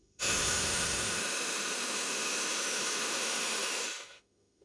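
Electric air pump running steadily for about four seconds, filling a flat 20-inch bicycle tire through a chuck clamped on the valve stem; it starts abruptly about half a second in and cuts off near the end.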